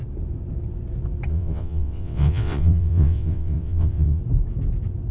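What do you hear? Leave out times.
A car idling, a steady low rumble heard from inside the cabin.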